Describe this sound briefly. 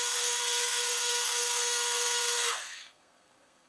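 Servo motors of a radio-controlled Bruder Cat excavator conversion (TowerPro MG995 servos) whining as they move the machine, the pitch shifting as the load changes.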